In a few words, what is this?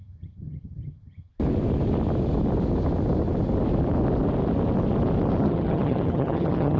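wind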